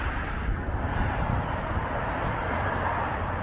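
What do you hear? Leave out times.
Steady rushing of road traffic on a multi-lane highway, with wind rumbling on the microphone.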